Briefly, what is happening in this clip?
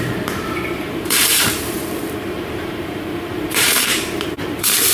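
Stick (arc) welder crackling and hissing in four short bursts as the electrode strikes an arc on the steel barrel.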